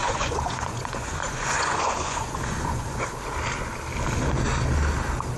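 Wind buffeting a phone's microphone in a heavy, uneven rumble, with short splashes and slaps of water scattered through it.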